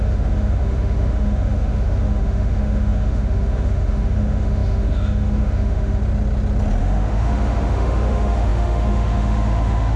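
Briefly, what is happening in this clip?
Bobcat 864 tracked loader's diesel engine running steadily at idle.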